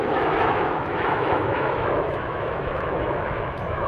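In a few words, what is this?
jet aircraft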